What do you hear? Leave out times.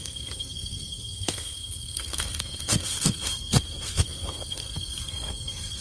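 Dry twigs and leaf litter cracking and rustling.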